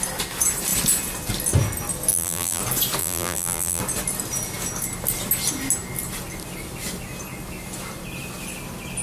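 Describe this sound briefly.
Dogs play-wrestling on a nylon sleeping bag.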